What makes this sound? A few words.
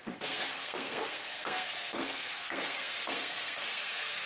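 frying meat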